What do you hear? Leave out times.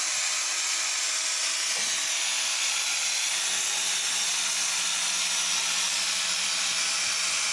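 Four-inch electric angle grinder with a wire brush, held against steel rebar to scour off paint and rust, running with a steady harsh hiss over a faint whine.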